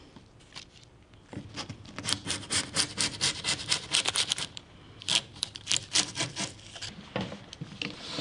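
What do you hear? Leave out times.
Hand scraping and rubbing on a wooden dresser top in bursts of quick, even strokes, lifting off old finish that is peeling and gumming up.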